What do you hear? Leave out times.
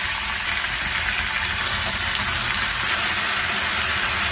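Slices of pork belly sizzling in a hot grill pan.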